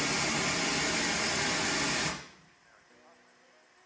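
Pink noise from the Midas M32R's generator played through a stage monitor loudspeaker as a test signal for measuring and equalizing it: a steady, even hiss that cuts off suddenly a little over two seconds in.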